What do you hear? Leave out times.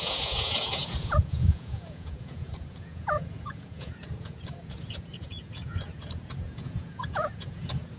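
Grey francolin dust-bathing in dry, loose soil: soft scratching, ticking and shuffling of sand and feathers.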